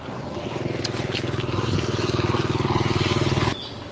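A small engine running with a fast, even pulse, growing louder over about three seconds, then cutting off abruptly near the end.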